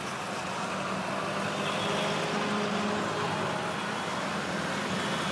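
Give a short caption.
Steady road traffic noise.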